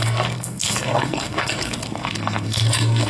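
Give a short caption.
Close-miked crunching and chewing: bites of sauce-coated fried chicken and french fries, crisp crackles coming irregularly and densely throughout.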